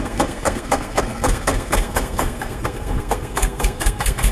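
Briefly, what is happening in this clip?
New Holland 3230 tractor's three-cylinder diesel engine running as it pulls a loaded trolley.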